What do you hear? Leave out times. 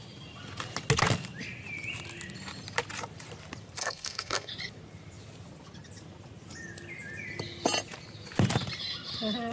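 Machete chopping into a soft, fibrous banana-tree trunk.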